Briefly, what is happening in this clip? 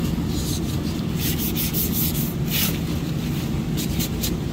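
Soft, irregular rubbing strokes on the painted plastic body of a Nerf rifle as a tissue wipes and dabs weathering onto it, over a steady low hum.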